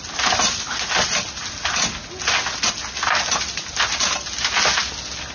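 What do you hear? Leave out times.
Pickaxe scraping and chipping at a soft rock cave ceiling in irregular strokes, with loose grit pattering down.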